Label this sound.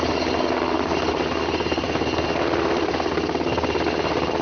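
helicopter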